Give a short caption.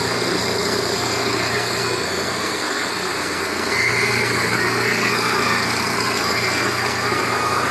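Steady mechanical drone of a Twister fairground ride running.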